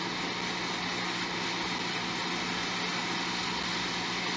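Hot air rework station blowing onto a USB-C charging port during desoldering: a steady hiss with a low hum underneath.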